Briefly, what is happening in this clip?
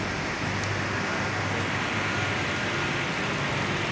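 Steady rushing background noise, even and unbroken, with a faint high steady tone running through it.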